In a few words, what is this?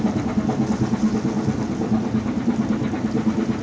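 ship engine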